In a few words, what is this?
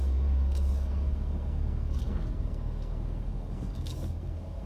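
car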